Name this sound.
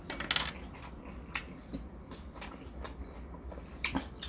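eating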